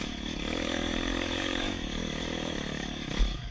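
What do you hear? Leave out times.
Dirt bike engine revving up and down as the bike climbs a rocky hill, with clatter from the bike over the stones.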